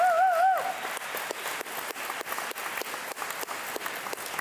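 Audience applauding, a dense steady clapping, with one person's brief wavering high-pitched cheer near the start.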